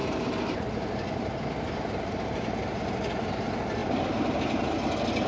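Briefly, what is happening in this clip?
English Electric Class 37 diesel locomotive standing with its engine idling.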